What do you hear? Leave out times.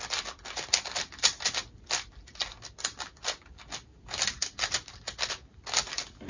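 Plastic speedcubing puzzle being turned fast: dense, irregular clicking and clacking of the layers.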